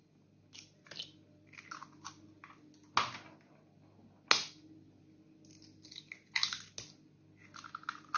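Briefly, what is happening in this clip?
Eggs being cracked into a clear plastic mixing bowl: several separate sharp knocks and cracks of shell against the bowl.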